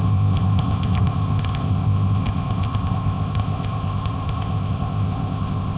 Boat crossing from Vila Real de Santo António to Ayamonte. 3 piezos attached to the outdoor seats and metal top rail of the boat, capturing the motor and resonance of the boat. Recorded into a SD mixpre6, Mixed in post to stereo.